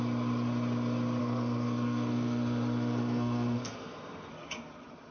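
Metal lathe running at slow speed with a steady hum, switched off nearly three and a half seconds in and winding down, with two sharp clicks as it stops.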